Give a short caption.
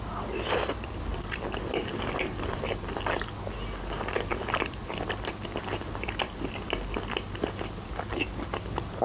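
Close-miked eating: chewing a mouthful of beetroot vinegret salad with many small wet mouth clicks and crunches.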